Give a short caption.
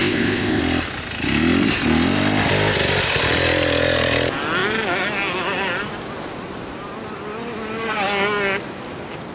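Enduro dirt bike engine revving, its pitch rising and falling as it rides.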